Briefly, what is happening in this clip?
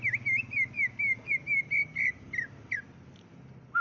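Caged green leafbird (cucak ijo) singing in repeated bursts of rapid, high chirping trills and short whistled notes, with brief pauses between phrases.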